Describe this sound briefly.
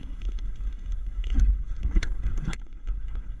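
Subaru XV driving along a dry dirt and gravel track, heard from low beside the front wheel: a steady low rumble of the tyres and running gear over the loose surface.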